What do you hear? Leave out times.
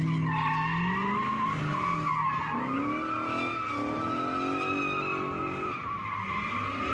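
A car doing donuts, its tyres squealing in a steady high screech while the engine revs rise and fall underneath.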